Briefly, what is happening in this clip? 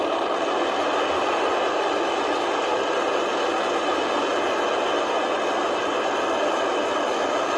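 Steady roar of a Starship prototype's Raptor rocket engines firing for the landing burn. It starts abruptly a moment in and holds at an even level, with little deep rumble.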